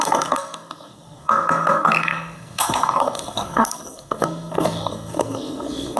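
Plastic taps and clicks from a plastic spoon stirring liquid in a small plastic baby bottle, then handling as the bottle's teat and cap are put on, with one sharp click about six seconds in.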